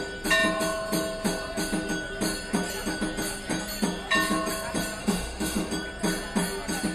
Mumbai, Dadar central, Railway temple